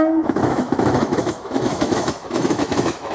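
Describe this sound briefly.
Express train hauled by an electric locomotive passing close by at about 80 km/h.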